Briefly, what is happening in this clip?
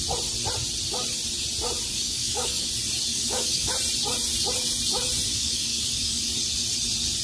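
Steady high drone of cicadas.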